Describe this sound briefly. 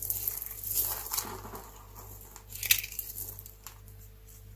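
Dry recycled soap crunching and crackling in a hand.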